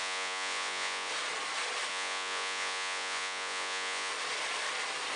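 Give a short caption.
Pump-driven water jet from a brewery kettle's whirlpool arm spraying hard against the inside wall of the vessel, "like a jet wash": a loud, steady hiss.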